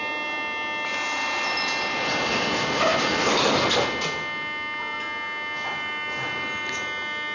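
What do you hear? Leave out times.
Metro car's sliding doors closing.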